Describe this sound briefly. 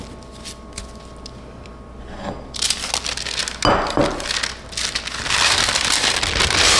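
Parchment paper crinkling and rustling as a ball of bread dough is handled on it.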